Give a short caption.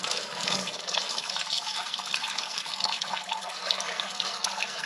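Used engine oil pouring in a steady stream from the opened sump drain of a Spra Coupe 7660 sprayer, splashing into a bucket and onto wrenches lying below.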